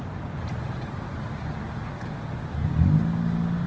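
Steady low road and engine rumble heard from inside a moving car. About three seconds in, a low engine note rises and then holds steady as the car speeds up.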